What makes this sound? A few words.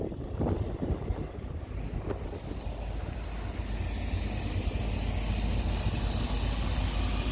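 highway traffic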